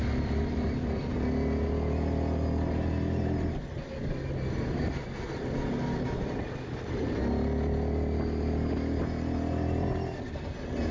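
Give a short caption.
Quad bike engine running under way, its note rising and falling as the throttle is opened and eased off several times, with wind and track noise.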